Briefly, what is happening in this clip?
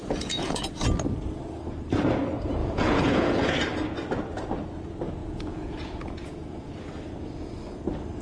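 Sheet-metal standing seam roof panels being handled and cut: repeated knocks, clanks and metal clatter.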